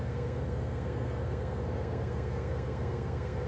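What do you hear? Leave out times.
MR diesel multiple unit running along the track, with a steady low engine drone and wheel noise.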